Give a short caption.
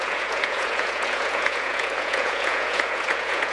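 A large audience giving a standing ovation: many people clapping together, sustained and without a pause.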